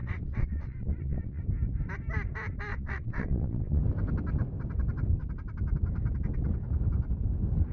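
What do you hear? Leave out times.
Waterfowl calling.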